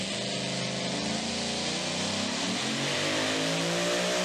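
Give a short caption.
Supercharged engine of a super modified two-wheel-drive pulling truck running loud and steady.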